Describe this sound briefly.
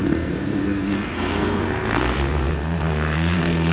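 Motocross bikes' single-cylinder engines revving hard and backing off in repeated surges, the pitch rising and falling as riders pass on the dirt track.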